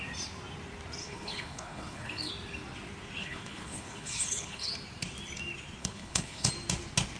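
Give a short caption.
Small birds chirping on and off over outdoor ambience.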